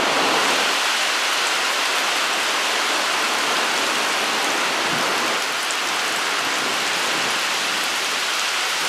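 Heavy thunderstorm rain coming down on the lake, a steady, even hiss.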